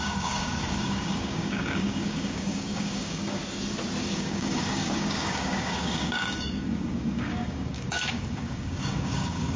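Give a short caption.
A rake drawn through fine gravel: a gritty scraping rustle of small stones that comes and goes with the strokes.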